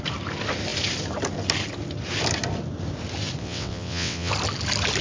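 A wet nylon gill net is hauled by hand over the side of a wooden boat, with water swishing, splashing and dripping off the mesh in several short bursts. A steady low hum runs underneath.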